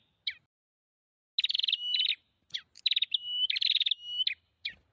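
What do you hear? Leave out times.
Prenjak (tailorbird) lure-call recording: loud, rapid runs of sharp repeated chirping notes in a noisy chatter.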